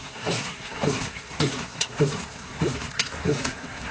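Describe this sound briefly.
Old 22 HP single-cylinder black oil engine running under load.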